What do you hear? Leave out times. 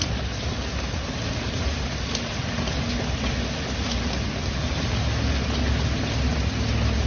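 Steady rain falling, an even hiss full of individual drops ticking, with a low rumble underneath.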